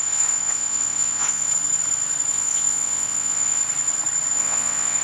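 Insects singing in one steady, unbroken high-pitched drone, with a few faint ticks.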